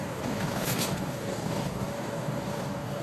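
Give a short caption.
Heavy truck under way, heard from inside the cab: a steady engine drone with tyre and road noise and a few short knocks. The noise grows louder.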